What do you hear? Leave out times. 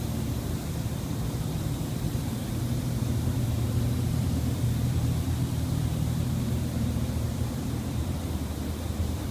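Gravity-feed paint spray gun hissing steadily as it sprays paint onto a car body. The hiss switches on abruptly as the trigger is pulled, over a low steady hum.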